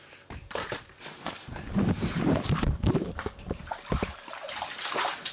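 Water sloshing and splashing in an ice-fishing hole as a hooked fish is fought at the surface on a bent rod, with irregular knocks and clatter.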